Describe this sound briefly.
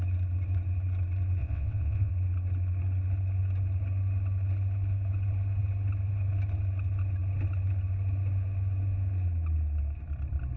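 Side-by-side UTV engine running under way with a steady low drone.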